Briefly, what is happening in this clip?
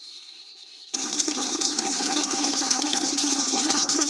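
Mutton pieces frying in hot oil in a pressure cooker pot while being stirred.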